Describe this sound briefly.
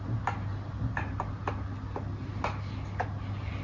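Small toy pieces handled and set down, giving light, irregular clicks and taps, about a dozen, over a faint steady low hum.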